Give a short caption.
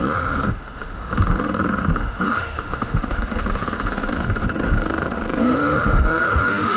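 Kawasaki KDX two-stroke dirt bike running under way on a trail, the engine revving up and falling back several times as the rider works the throttle, with occasional knocks and rattles from the bumpy ground.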